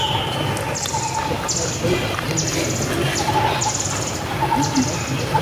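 Outdoor forest ambience: a high-pitched, rapidly pulsed insect chirp repeats seven times at roughly one-second intervals, over faint bird calls.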